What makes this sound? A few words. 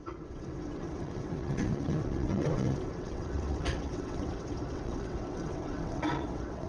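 cooking pot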